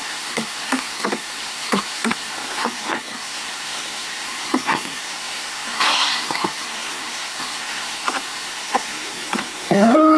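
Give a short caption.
Clicks and knocks of a Rolls-Royce's console controls and dials being pressed and turned, scattered irregularly, with a few brief swishes.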